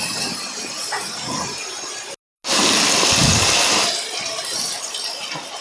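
Onions, capsicum and sauce sizzling faintly in a hot nonstick kadai while a silicone spatula stirs them. The sound breaks off for a moment near the middle, then the sizzle comes back louder for a second or so before settling again.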